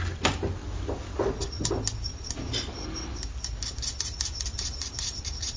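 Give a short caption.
Paintbrush stirring paint in a small metal mixing cup.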